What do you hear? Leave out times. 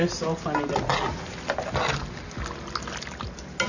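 Metal spoon stirring chunks of stewed pork in a metal pot.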